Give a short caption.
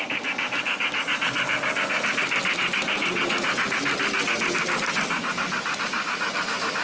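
Model steam locomotive running along the track with a coach.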